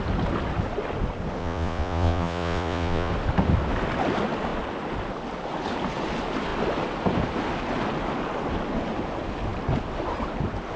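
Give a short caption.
Rushing, churning water of a river swift around a canoe running downstream, with wind buffeting the microphone in low gusts.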